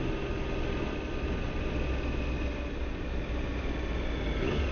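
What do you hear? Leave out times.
Onboard engine of a vehicle on the road, running steadily under heavy wind rush.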